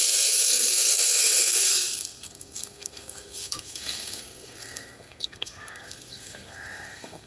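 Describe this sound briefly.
Wheat grains poured from a bowl onto a metal feeding pan.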